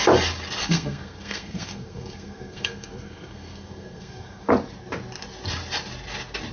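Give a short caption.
Utensils working a pot of egg soup.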